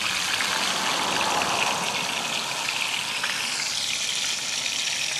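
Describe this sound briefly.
A whole fish shallow-frying in hot oil in a metal pan: a steady sizzle with scattered small crackles and pops.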